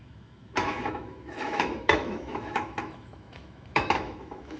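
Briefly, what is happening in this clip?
Cooking pan and utensils being handled, clattering and scraping in two bursts of knocks, with quiet between.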